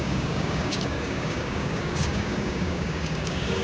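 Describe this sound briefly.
Steady roadside traffic noise, with a few light clicks from a spoon stirring puffed rice in a plastic jug.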